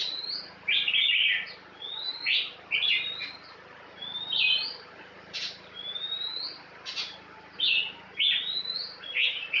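Caged songbirds singing, with a short rising whistle followed by quick chattering notes, repeated about once a second.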